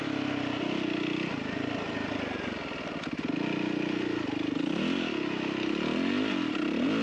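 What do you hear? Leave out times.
Yamaha WR450F dirt bike's single-cylinder four-stroke engine under way, its pitch rising and falling over and over as the throttle is worked on and off.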